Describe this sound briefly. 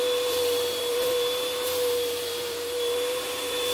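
Vacuum cleaner running steadily, its hose wand drawn over a cat's fur to suck up loose hair and fleas: a constant whine over rushing air, wavering slightly in pitch.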